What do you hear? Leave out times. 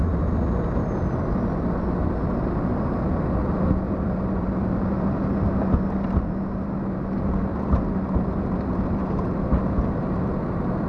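Heavy truck driving, heard from inside its cab: a steady diesel engine drone with road noise.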